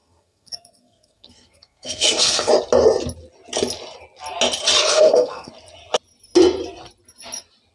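A metal ladle scrapes and clinks against a metal pot as thick brinjal curry is stirred and scooped out. It starts about two seconds in, with several sharp clinks.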